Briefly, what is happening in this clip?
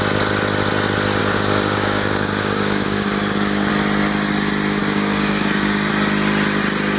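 Restored Lawn-Boy 6255 'Bricktop' 21-inch mower's two-stroke engine running steadily at an even speed.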